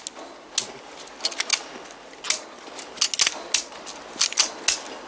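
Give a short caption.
Semi-automatic pistol clicking repeatedly without firing: the trigger is pulled on a pistol that fails to go off, and the action is worked between tries. Some two dozen sharp, irregular metallic clicks.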